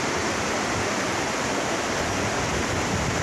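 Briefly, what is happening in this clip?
Steady rush of waterfall cascades spilling over rocks into a river pool, an even hiss of water.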